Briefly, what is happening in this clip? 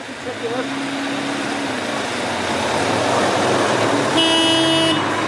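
City traffic on a wet road, a steady hiss of tyres on wet asphalt.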